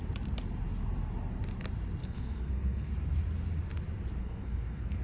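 A few light, crisp clicks and rustles of a hand picking through cilantro stems and leaves, a small cluster of them near the end, over a steady low rumble.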